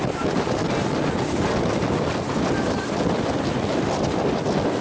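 Wind buffeting the microphone over the steady rush of water past the hull of a boat under way.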